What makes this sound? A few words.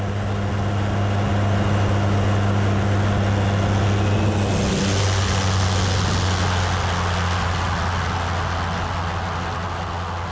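aircraft engine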